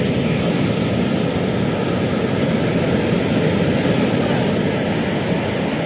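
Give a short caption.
Storm-driven surf breaking and washing up a sandy beach: a steady rushing noise of waves and foam with no separate beats.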